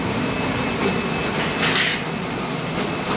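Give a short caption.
Rotary rinse-fill-cap (RFC) bottling machine running at speed: a steady mechanical din full of quick clicks and clatter from bottles and grippers, with a few short hissing bursts.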